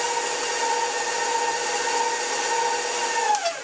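Electric stand mixer motor running with a steady whine while creaming butter and sugar, then winding down to a stop near the end.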